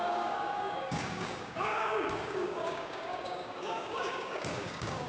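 Volleyball smacks echoing in a large sports hall: a sharp hit about half a second in and two more near the end as a rally begins, over players' shouts and chatter.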